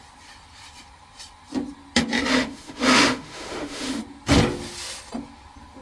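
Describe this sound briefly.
Thin wooden rolling pin rolling out flatbread dough on a round wooden board: rubbing strokes broken by frequent sharp clicks and knocks of the pin against the board.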